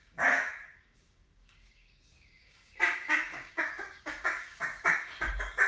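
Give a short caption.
Duck call being blown to imitate duck quacks.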